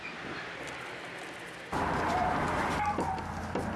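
Screwdriver working the screws out of a car's plastic door trim panel: a few light clicks over background noise, which gets louder about two seconds in.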